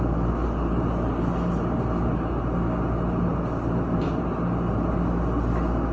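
Steady low hum and rushing background noise of the room, with a faint click about four seconds in.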